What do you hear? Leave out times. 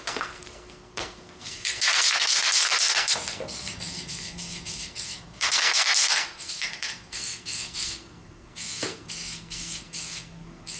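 Aerosol spray-paint can spraying.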